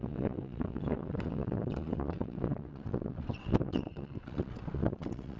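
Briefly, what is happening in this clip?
Wind buffeting the camera's microphone: a loud, uneven rumble that gusts up and down.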